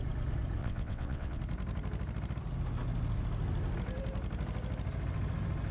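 SAME tractor's diesel engine running steadily as the tractor drives along, a dense, even low rumble heard from on board the tractor.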